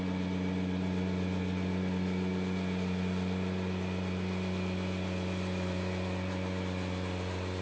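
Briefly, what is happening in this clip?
Ventrac compact tractor's engine running at a steady speed while it works an attachment, a constant hum with steady overtones.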